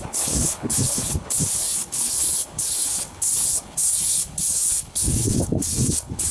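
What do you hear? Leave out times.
Graco 695 airless paint sprayer gun spraying sealer primer: a loud hiss cut into short bursts as the trigger is pulled and released.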